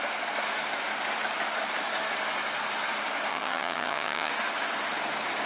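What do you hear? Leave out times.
Steady mixed noise of road-construction machinery and traffic: engines running.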